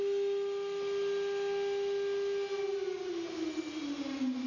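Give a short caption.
9 kW CNC wood router spindle whining at a steady high pitch.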